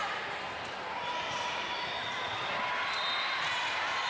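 Steady din of a large indoor volleyball hall: many voices talking and calling, with volleyballs bouncing on the hardwood courts.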